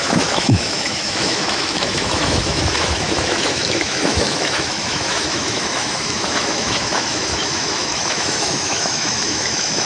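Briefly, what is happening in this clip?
Running water trickling and gurgling steadily, under a constant high-pitched drone.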